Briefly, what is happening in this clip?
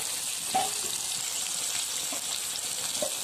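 Marinated chicken pieces deep-frying in hot oil in a pan: a steady sizzle with scattered crackles.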